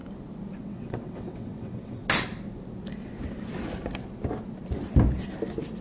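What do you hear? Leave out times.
A closed wooden art-supply box being handled on a wooden table.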